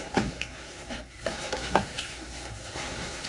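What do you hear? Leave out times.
Close-up eating sounds: chewing and wet mouth smacks from a mouthful of rice and curry eaten by hand.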